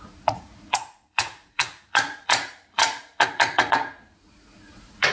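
Sharp knocks of a small steel part against a wooden board, about ten spaced strikes with a quicker run near three and a half seconds in, then two quick ones near the end.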